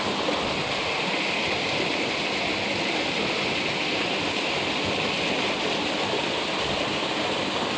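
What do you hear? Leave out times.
Small waterfall splashing off a rock ledge into a shallow pool: a steady rush of falling water.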